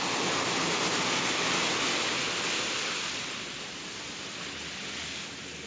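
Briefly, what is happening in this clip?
Sea waves breaking on a beach.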